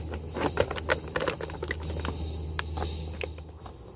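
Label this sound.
aluminium foil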